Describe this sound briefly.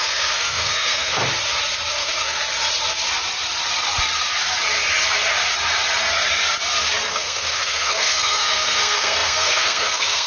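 Handheld shower head spraying water onto a wet cat and into the bathtub: a steady hiss of running water.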